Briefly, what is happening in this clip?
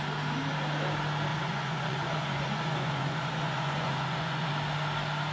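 Steady low drone of a radio-controlled model truck's engine-sound unit idling as the truck creeps along, over the even background noise of an indoor hall.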